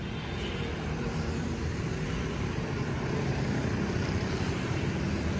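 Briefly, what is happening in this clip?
Dense city street traffic of motor scooters and cars: a steady low engine rumble.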